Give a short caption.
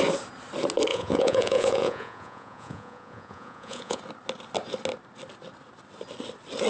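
A border collie puppy moving about on a hardwood floor, with irregular clicks, scrapes and knocks as it paws and noses at things.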